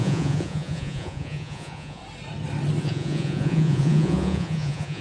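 A low engine hum that swells and fades twice.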